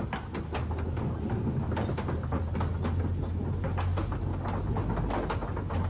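Open-sided safari ride truck in motion: a steady low engine hum under frequent rattles and knocks from the vehicle as it jolts along the track.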